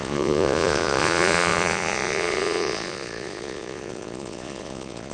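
Two-stroke chainsaw revved hard: its pitch climbs, holds high and steady for about two seconds, then drops back toward idle as the throttle is released.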